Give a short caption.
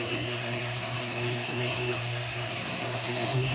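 Cylinder honing machine running steadily as it hones an engine block: a constant motor whir and hum.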